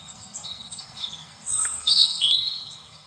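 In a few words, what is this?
songbird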